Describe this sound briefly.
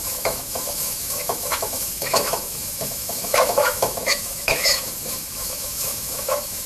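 Sliced red onions and garlic frying in oil with a steady sizzle, while a wooden spoon stirs them around the pot, making frequent irregular scrapes and knocks against the pot.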